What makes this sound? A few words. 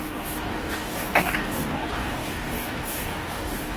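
footsteps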